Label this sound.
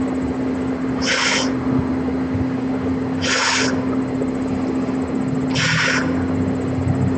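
breathing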